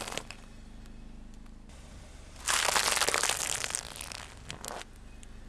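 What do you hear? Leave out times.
A series of things crushed one after another under a slowly rolling car tyre, giving loud crunches and crackles, among them a packet of biscuits and a pile of peanuts in their shells. A low engine rumble runs between the crunches.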